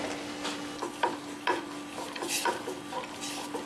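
Sharp clicks and knocks in an aluminium saucepan holding hard licorice pieces in a little water, about half a dozen separate strikes as the pan's contents are worked and stirred, over a steady low hum.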